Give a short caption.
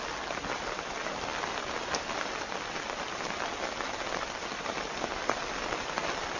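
Steady heavy rain falling, an even hiss with scattered single drops ticking close by.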